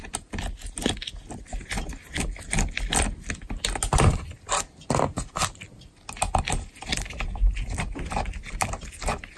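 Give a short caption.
Three bolts being unscrewed from an ATV water pump cover with a hand bit driver: scattered small clicks, metal clinks and handling knocks at an uneven pace as the tool turns and the bolts are lifted out and set down.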